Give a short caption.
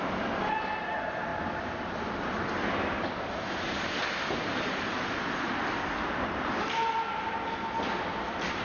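Ice hockey game heard from rink-side, loud: a steady din of indistinct voices and shouts echoing in the arena, with occasional knocks from sticks and pucks in play.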